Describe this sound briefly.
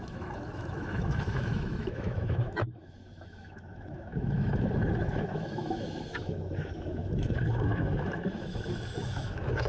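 Scuba divers breathing through regulators underwater.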